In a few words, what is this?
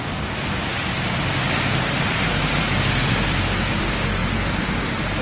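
ambient noise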